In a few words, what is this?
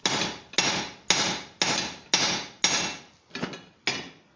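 hammer on anvil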